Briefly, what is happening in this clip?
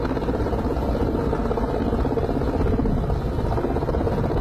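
Mi-8-type helicopter hovering low, with loud, steady rotor and engine noise.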